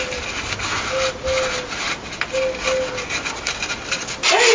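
Wire brush scrubbing rust on a car's steel underbody and differential housing: repeated rough, scratchy strokes.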